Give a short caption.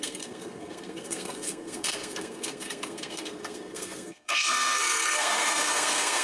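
Light clicks and knocks as a zebrawood board is set in place on a bandsaw sled.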